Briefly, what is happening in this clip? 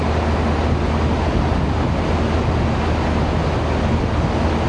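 Steady low drone of a ship's engines under a constant rush of wind on the microphone and moving water.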